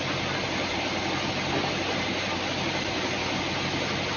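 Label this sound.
band saw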